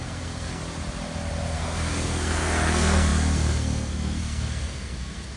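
A motor vehicle driving past, growing louder to a peak about two and a half seconds in and then fading away.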